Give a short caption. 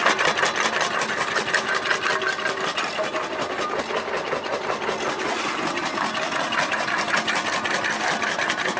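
Homemade jaw crusher, driven by an electric motor and fitted with a car-wheel flywheel, running and chewing brick and concrete rubble with a steady, rapid rattle of the jaws.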